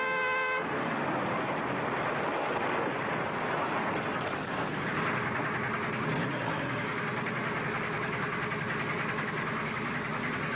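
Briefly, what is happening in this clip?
Car traffic: engines running and cars driving past.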